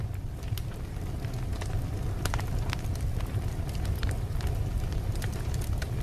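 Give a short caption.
Wood fire in a fireplace crackling, with irregular sharp pops and snaps over a steady low rumble.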